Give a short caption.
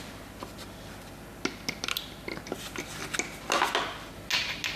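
Light metal clicks and clinks as steel camshafts and their chain sprockets are set into the aluminium cylinder head of an Alfa Romeo 105 twin-cam engine.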